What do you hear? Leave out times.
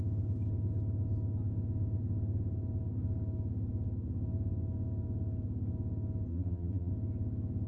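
Running noise of a regional express train heard from inside the passenger coach.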